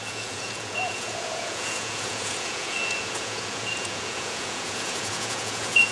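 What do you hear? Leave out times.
Outdoor ambience: a steady rushing hiss that slowly grows louder.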